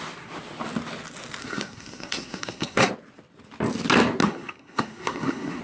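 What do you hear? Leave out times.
Packing tape being peeled and ripped off a cardboard shipping box, and the cardboard flaps pulled open. It comes as irregular ripping and crinkling.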